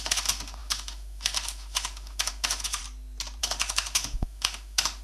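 Typing on a computer keyboard: several quick bursts of keystrokes with short pauses between them, over a faint steady low hum.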